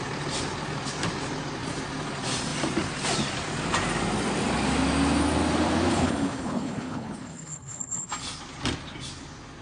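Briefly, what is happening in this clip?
Automated side-loading garbage truck emptying a cart: the diesel engine revs up as the hydraulic arm works, with clanks and knocks of the cart and arm.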